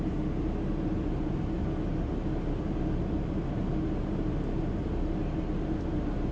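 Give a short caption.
Cabin noise of a Boeing 777-300ER climbing out after takeoff: its GE90 turbofan engines and the rushing airflow make a steady noise with a constant hum.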